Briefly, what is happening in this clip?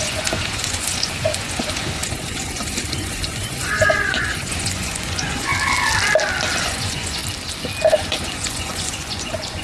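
Boiled elephant foot yam pieces sizzling in hot mustard oil in a metal kadai, with a handful of sharp clicks as a metal spatula strikes and scrapes the pan.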